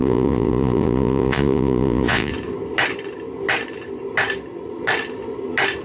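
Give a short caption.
Hand hammer striking a red-hot railroad spike on a steel anvil as it is forged into a knife.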